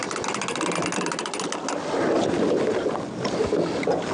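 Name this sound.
fishing reel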